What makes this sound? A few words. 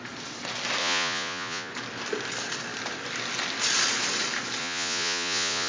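kitchen containers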